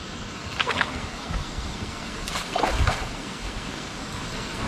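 River current running and lapping around a kayak's hull, with a few light knocks about one and three seconds in.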